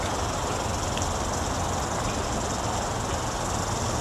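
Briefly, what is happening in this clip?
Steady, quiet outdoor background hiss.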